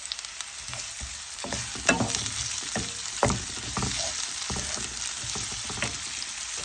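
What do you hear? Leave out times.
Sliced onions sizzling in hot oil in a nonstick frying pan, stirred and scraped with a wooden spatula, with scattered knocks of the spatula against the pan.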